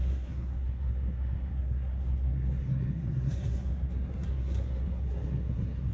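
Handheld pinpointer probe scraping against soil in a dug hole, a few short scrapes, over a steady low rumble. A faint steady hum joins about one and a half seconds in.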